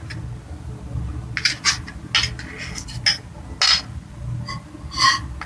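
Knife blade scraping and tapping on a stainless steel plate while cutting and lifting out pieces of barfi: a run of sharp clicks and scrapes, the loudest a little before the middle. Near the end comes a clink that rings briefly with a metallic tone.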